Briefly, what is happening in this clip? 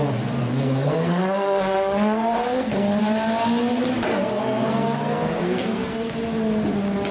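Rally car engines revving hard, the pitch climbing and dropping again and again as the cars accelerate, shift gear and brake for the corners.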